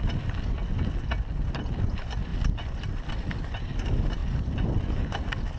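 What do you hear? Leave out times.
Raleigh Ascent mountain bike rolling over a rutted dirt track, its frame and parts rattling with frequent clicks and knocks, under a heavy rumble of wind on the chest-mounted action camera's microphone.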